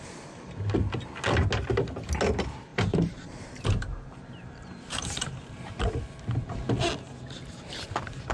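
Irregular knocks and rubs from a spinning rod and reel being handled while playing a hooked fish, over a low steady hum.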